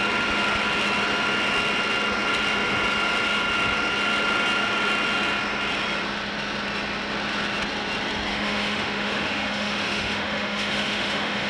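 Machine tool running steadily while reaming the hosel bores of forged golf iron heads to take the shaft. It makes a continuous mechanical whine with a steady high tone that fades about halfway through.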